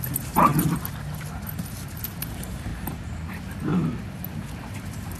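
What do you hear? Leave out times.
Puppies playing rough.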